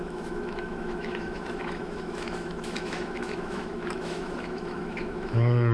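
A person chewing a mouthful of stuffed lobster tail, with soft mouth clicks and smacks. Near the end comes a loud, low, drawn-out "mmm".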